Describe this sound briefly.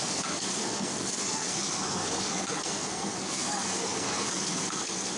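Automatic rigid box making machines running together: a steady mechanical din with a continuous high hiss.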